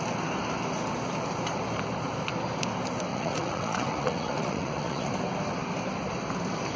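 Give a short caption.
Steady waterside background noise with a low hum and a few faint ticks.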